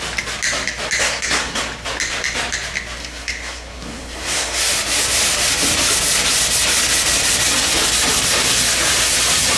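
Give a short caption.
Red Scotch-Brite pad scrubbing wet aluminium etch into the bare aluminium skin of a Cessna 150 wing, scuffing off the shine to give the primer a tooth.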